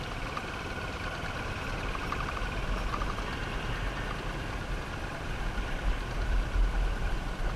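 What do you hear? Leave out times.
Motorcycle engine running steadily while riding, with wind rumbling on the microphone.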